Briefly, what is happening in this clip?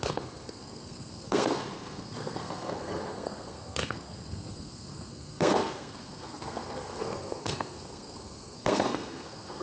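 Eight-shot 0.8-inch Roman candle firing.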